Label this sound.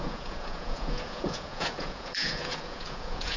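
hammer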